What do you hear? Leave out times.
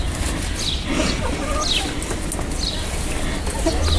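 Brown laying hens clucking.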